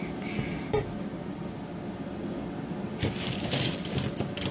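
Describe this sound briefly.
Handling noise at a sculpting bench: scattered small clicks and clatters of tools and the metal armature stand.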